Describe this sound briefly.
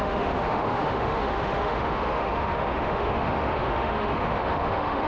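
Airbus A380's four turbofan engines at taxi power as the jet rolls slowly past.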